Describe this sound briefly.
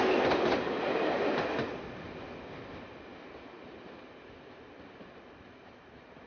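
Three-car Class 117 diesel multiple unit approaching and passing.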